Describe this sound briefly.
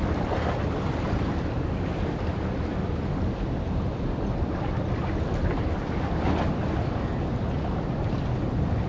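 Wind buffeting the microphone over sea waves washing against breakwater rocks, with a couple of waves swelling in.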